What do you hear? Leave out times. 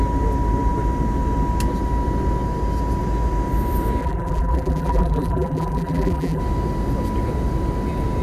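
Airliner cabin noise: a steady low rumble with a steady whine over it.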